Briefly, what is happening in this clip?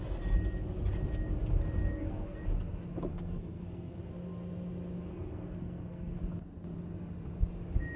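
Komatsu PC210LC excavator's diesel engine running under working load.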